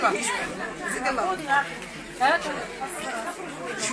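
Several people's voices talking at once at a lower level, overlapping chatter from a gathered group.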